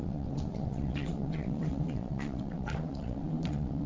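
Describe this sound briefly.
Water lapping gently against a boat hull and dock, with many small irregular wet clicks and splashes over a low steady rumble.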